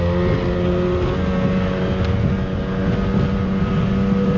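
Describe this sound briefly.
Racing speedboat's engine running steadily, heard onboard with wind on the microphone and the hull running over the water.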